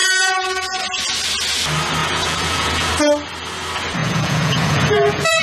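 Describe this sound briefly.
A run of British train horns cut together.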